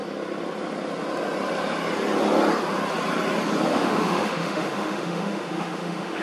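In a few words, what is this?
traffic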